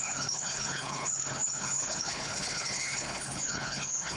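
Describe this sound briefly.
Diesel engines of asphalt paving machinery running steadily, a continuous low drone under a dense mechanical clatter.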